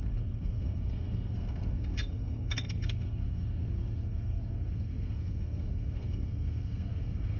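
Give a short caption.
1957 Ford Thunderbird's Y-block V8 running under way.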